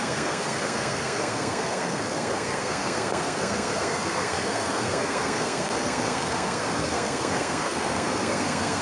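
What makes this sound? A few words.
waterfall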